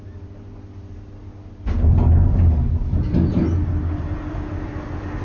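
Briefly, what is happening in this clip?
Kristianstad Hiss & El hydraulic elevator starting off.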